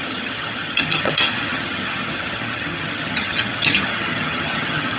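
Metal knife blade clinking against a ceramic plate while cutting through a loaf of butter cake: three quick sharp clicks about a second in, then four more around three and a half to four seconds, over a steady background hiss.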